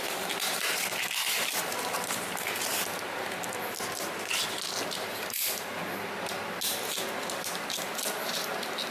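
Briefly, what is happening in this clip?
Plastic blister pack of a microSD card being opened and handled.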